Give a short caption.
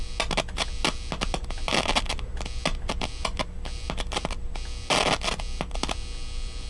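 Irregular crackling and popping over a steady hum from the EICO 147A tube signal tracer's speaker in its component noise test mode: the sound of a noisy component.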